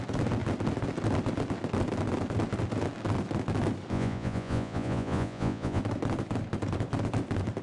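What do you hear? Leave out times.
Fireworks grand-finale barrage heard close to the firing site: rapid, overlapping launches and shell bursts from mortars and cake batteries, a dense rattle of shots with no break.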